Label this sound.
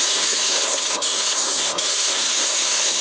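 hiss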